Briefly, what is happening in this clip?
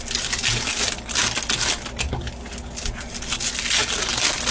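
Foil wrappers of Panini basketball card packs crinkling and tearing as they are ripped open, in repeated bursts.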